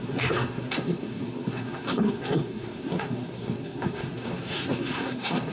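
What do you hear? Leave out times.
Scattered knocks, clicks and rustles of someone rummaging through craft supplies to find a key ring.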